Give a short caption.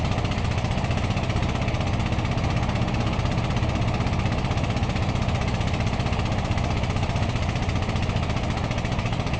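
Engine-driven rice thresher running steadily under load, its engine and threshing drum making a loud, continuous rattling din as rice stalks are fed in.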